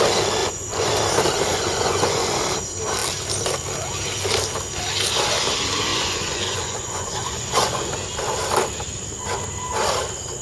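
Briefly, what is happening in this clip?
Small electric RC scale rock crawlers working over rocks: irregular knocks and clicks from tyres and chassis striking stone, and stretches of motor and gear whine as they climb. A steady thin high-pitched tone runs underneath.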